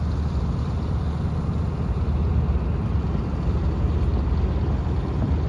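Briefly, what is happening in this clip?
A de Havilland Beaver floatplane's radial engine running at low taxiing power as it moves across the water: a steady low drone.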